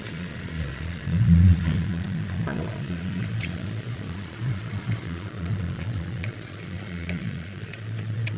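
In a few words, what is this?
engine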